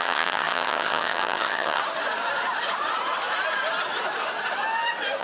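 Studio audience laughing, many people at once, loud and sustained.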